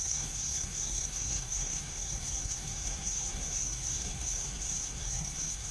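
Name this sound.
insect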